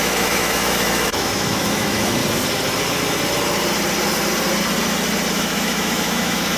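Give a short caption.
A steady mechanical hum, like an engine running at idle.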